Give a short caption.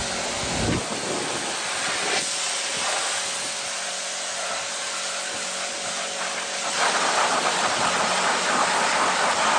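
Pressure washer spraying water onto a car's alloy wheel and tyre: a steady hiss of the jet over the hum of the washer's pump.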